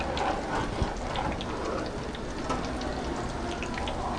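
Food frying in hot oil: a steady sizzling hiss with many small scattered crackles.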